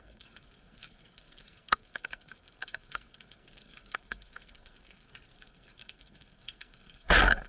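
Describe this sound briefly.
Underwater ambience picked up by a diving camera: a steady hiss full of scattered crackling clicks.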